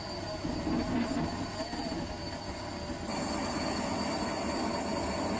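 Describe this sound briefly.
Mini metal lathe running while its cutting tool faces a rusty steel disc held in the three-jaw chuck, the cut giving a metallic scraping squeal over the motor.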